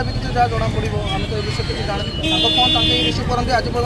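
A man talking in the foreground over traffic noise, with a vehicle horn sounding one steady note for just under a second about two and a half seconds in.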